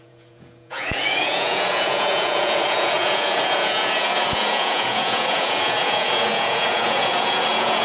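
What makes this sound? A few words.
power planer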